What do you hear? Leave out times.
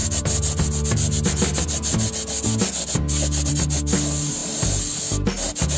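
Sanding, heard sped up and choppy as a dense run of fast scratchy clicks over a low steady hum that shifts pitch in steps.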